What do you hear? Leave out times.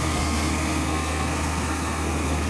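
Kuldeep 932 combine harvester working through a paddy crop, its diesel engine and threshing machinery running with a steady heavy drone.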